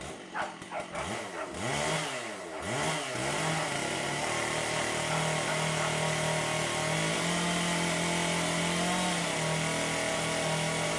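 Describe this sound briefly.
A chainsaw mounted in a chainsaw mill is pull-started.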